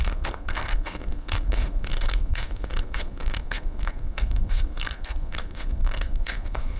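Scissors cutting paper in a run of short snips, about two or three a second, trimming out a small printed text piece.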